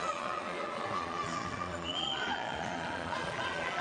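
Futsal players' shoes squeaking on the sports-hall court floor during play, over the echoing noise of the hall and spectators.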